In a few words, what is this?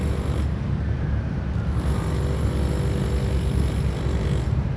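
boat engine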